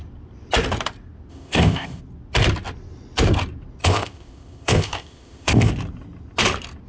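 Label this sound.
impacts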